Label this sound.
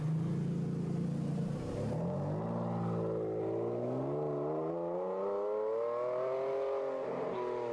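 sports car engine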